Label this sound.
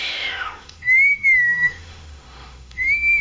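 cat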